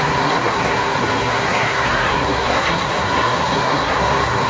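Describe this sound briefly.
Steady hiss and hum of steam locomotives standing in steam.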